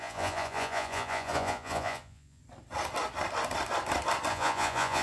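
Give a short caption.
Handsaw cutting through jackfruit wood in quick, steady back-and-forth strokes.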